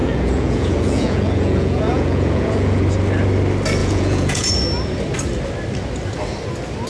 Vismarkt, Utrecht, Nederland - Vismarkt, Utrecht
- General atmosphere, pedestrians on the Vismarkt, Utrecht. Recorded Saturday September 13th 2014.
- Algemene sfeer, voetgangers op de Vismarkt, Utrecht. Opgenomen zaterdag 13 september 2014.
Zoom H2 internal mics.
13 September, 16:30